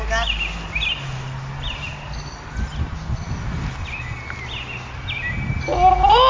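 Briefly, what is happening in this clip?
Small birds chirping in short high calls scattered throughout, over a low wind rumble on the microphone.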